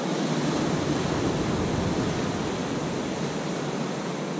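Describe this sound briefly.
Ocean surf washing in over shoreline rocks as a steady rushing hiss.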